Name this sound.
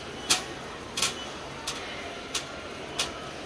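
clicks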